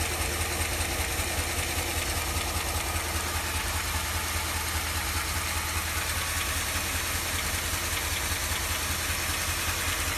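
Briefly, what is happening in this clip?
International Harvester V8 gasoline engine idling steadily with a valve cover off, the rocker arms working in the open. Its cylinder 8 tested at 0 psi compression, which the owner puts down to a valve problem.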